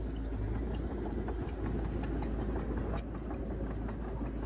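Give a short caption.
Heavy diesel engines of a bulldozer and dump trucks running steadily, with scattered short clicks.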